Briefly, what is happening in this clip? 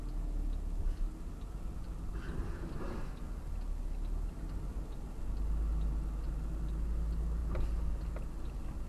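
Truck engine running at low speed, heard from inside the cab, a steady low rumble with a few faint knocks as it rolls along a dirt road.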